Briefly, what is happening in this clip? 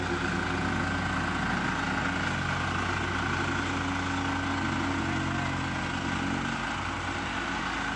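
Reversible plate compactor running steadily, its engine running and the plate vibrating as it compacts loose soil.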